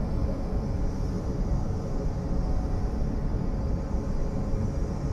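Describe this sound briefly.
Steady industrial din of a steelworks converter hall, heard from high under the roof: a dense low rumble with a few steady hums and a high hiss on top.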